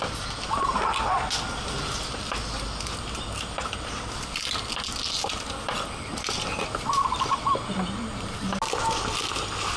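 Knives cutting on wooden chopping boards: irregular clicks and taps as meat and greens are sliced. A bird calls briefly twice in the background, about half a second in and again about six and a half seconds in.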